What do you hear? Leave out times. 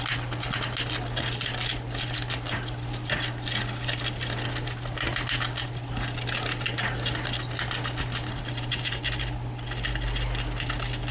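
Gerbil gnawing a cardboard toilet paper tube: rapid, irregular crunchy clicks in quick bursts, over a steady low hum.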